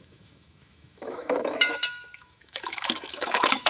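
Beaten egg mixture sloshing in a large steel pot as a steel ladle scoops through it, in two bouts, the first starting about a second in.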